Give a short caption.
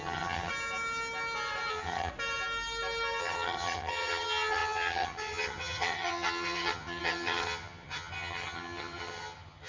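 Telolet basuri multi-note air horn on a passing truck playing a quick tune of stepped notes, over the rumble of the engine.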